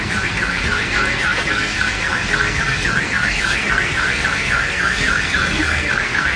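Car alarm siren sounding continuously, a fast up-and-down wail of about four to five sweeps a second.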